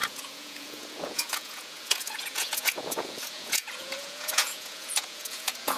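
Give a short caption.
Scattered metallic clicks, knocks and rattles as a Yamaha RS125 motorcycle is rolled and turned around by hand.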